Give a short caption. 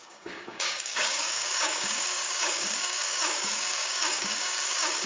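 A power tool whirs loud and steady as it spins over a Volvo B5244S 2.4-litre five-cylinder engine for a compression test on the fourth cylinder.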